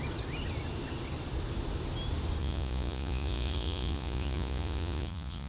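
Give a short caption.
Outdoor ambience: small birds chirping over a steady low rumble.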